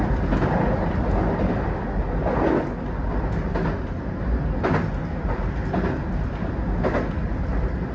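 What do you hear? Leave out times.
JR West 221 series electric multiple unit running along the line, heard from inside the leading car: a steady running rumble broken by frequent, irregularly spaced clicks and knocks of the wheels passing over rail joints.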